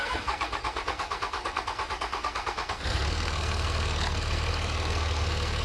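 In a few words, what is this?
diesel engine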